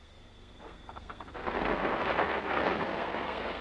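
Dense battle noise on an old film soundtrack: a crackling, rumbling burst of firing that swells about one and a half seconds in and lasts about two seconds, over a faint low hum.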